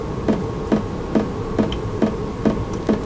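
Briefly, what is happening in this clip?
Kitchen tap dripping into a stainless steel sink.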